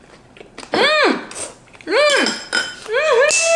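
Three drawn-out 'mmm' hums of pleasure from a person chewing food, each rising then falling in pitch, starting about a second in. Near the end there is a sharp click and a short, thin high tone.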